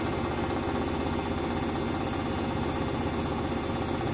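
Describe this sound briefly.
Luxor WM 1042 front-loading washing machine in its spin cycle, running steadily at speed with an even hum of several steady tones. It is spinning an unbalanced load on its 1000 rpm spin.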